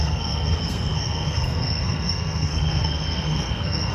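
Steady, high-pitched chorus of night insects trilling on and on, with a faint low rumble underneath.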